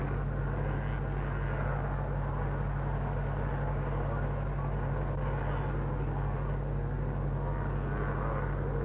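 Motorcycle engines running at a distance, a blurred, shifting drone with no single machine standing out, over a steady low hum on the old recording.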